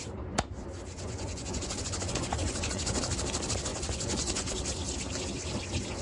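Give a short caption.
Hands rubbing and brushing right against the microphone, over the low steady hum of a running washing machine.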